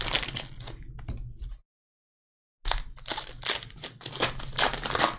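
Foil trading-card pack wrapper crinkling and tearing as it is opened and handled, in quick irregular bursts. The sound cuts out to dead silence for about a second near two seconds in, then the crinkling resumes.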